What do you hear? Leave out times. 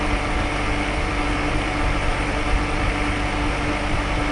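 Homemade ice-chest air conditioner running steadily: its fan blowing air through the ice-water-cooled coil and the pump circulating the water, giving an even whir with a steady hum.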